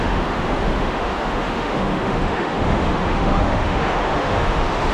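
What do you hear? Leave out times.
Ocean surf washing onto a sandy beach, a steady wash that swells now and then as waves break, with wind rumbling on the microphone.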